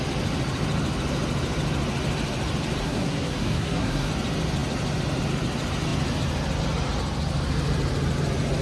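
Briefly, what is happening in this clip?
Helicopter in flight, heard from inside the cabin: a steady, loud drone of engine and rotor, with a strong low hum that does not change.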